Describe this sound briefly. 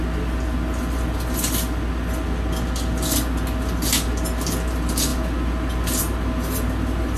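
A knife scraping and working over a fish in the sink, making irregular short scratchy strokes, with a steady low hum underneath.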